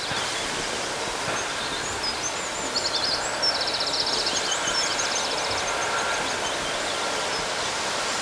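Steady open-field ambience with small birds chirping and giving short rapid trills, most of them in the middle stretch.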